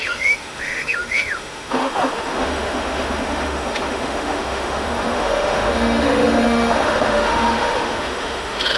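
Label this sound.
blue tit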